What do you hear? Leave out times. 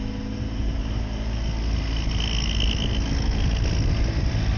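Bobcat mini excavator's diesel engine running steadily while digging.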